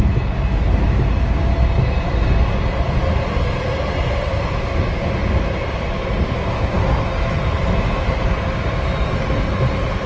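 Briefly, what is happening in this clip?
Tokyo Metro 05 series subway train running between stations, heard from inside the car. The permanent-magnet synchronous traction motors and their inverter give a steady whine over the rumble of wheels on rail.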